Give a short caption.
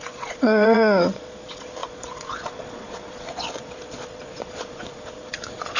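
Close-miked biting and chewing of a crispy crumb-coated corn dog: scattered crunches.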